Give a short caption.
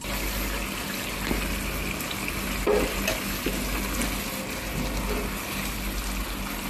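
A utensil knocking and scraping against a nonstick frying pan while diced tomatoes and onions are stirred.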